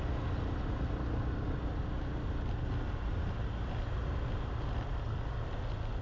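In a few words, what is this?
traffic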